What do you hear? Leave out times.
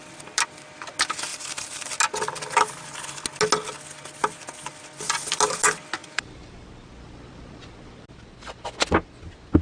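Sandpaper rubbed by hand over the black base coat of a metal helmet.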